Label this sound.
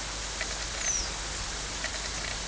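bird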